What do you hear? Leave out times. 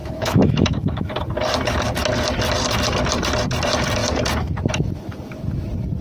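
Lock pick and tension wrench working the pins inside a seven-pin Travex door lock cylinder.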